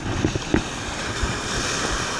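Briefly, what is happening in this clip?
Shallow ocean surf washing and breaking around the legs.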